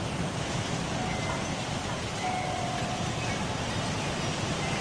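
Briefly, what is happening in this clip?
Steady noise of hurricane winds and driving rain.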